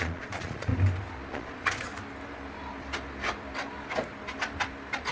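Irregular clicks and knocks of a large ceramic tile being handled and set by hand on a concrete kitchen counter slab, over a faint steady low hum.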